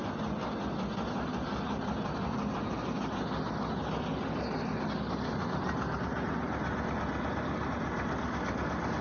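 A small river boat's engine running steadily under way, heard from on board, a constant loud drone with no change in speed.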